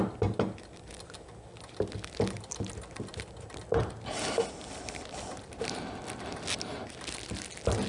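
Cloth shop rag rustling as a motorcycle brake caliper is handled and wiped, with a handful of small, sharp clicks and knocks of metal parts. The loudest knock comes about four seconds in.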